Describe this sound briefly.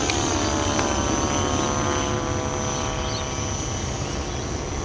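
Align T-Rex 550 electric RC helicopter in flight: a steady high-pitched whine from the motor and drive gears over rotor noise, swelling and fading several times as the helicopter passes back and forth.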